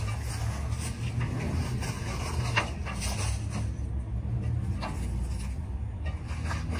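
Plastic wrapping rustling and crinkling as an air-ride valve tank is unwrapped and handled, with small knocks and one sharper click about two and a half seconds in, over a low steady rumble.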